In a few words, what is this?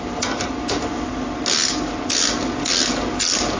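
ratchet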